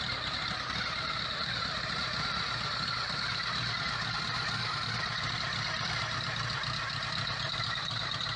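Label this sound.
motorcycle engine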